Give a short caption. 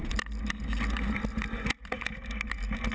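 Mountain bike riding a dirt singletrack, heard through a handlebar-mounted GoPro: loud low wind buffeting and rumble on the microphone, with frequent knocks and rattles as the bike goes over bumps.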